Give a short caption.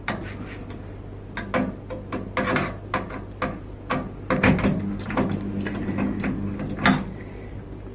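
Screwdriver turning screws out of a Teka oven's sheet-metal panel, with irregular small metallic clicks, taps and scrapes as screws and parts are handled. A faint steady low hum runs underneath.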